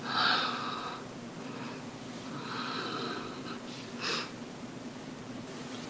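A woman's quiet breathing and mouth noises: a few soft, breathy puffs, one near the start, one around the middle and a short one later, over a faint steady hum.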